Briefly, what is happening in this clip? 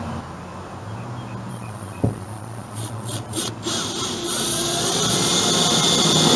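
Cordless drill with a twist bit boring a hole through a small sailboat's fiberglass bow.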